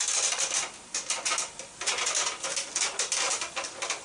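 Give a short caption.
Plastic clicks, knocks and rattles as the parts of a Kitfort KT-581 stick vacuum are handled and fitted back together, with a few sharper clicks; the vacuum's motor is not running.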